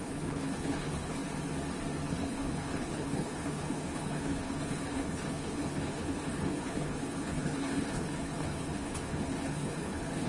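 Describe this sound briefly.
A five-bell church peal in E-flat, rope-rung, heard from the ringing chamber beneath the bells: many bell tones overlap in one continuous ringing, with an even beat of strokes in the lower bells.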